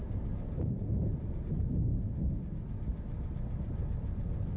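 Loud, low storm rumble with an uneven, gusting surge, like wind and thunder, and no distinct claps or rain patter.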